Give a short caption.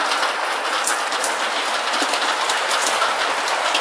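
Steady rain falling, with many small drop ticks.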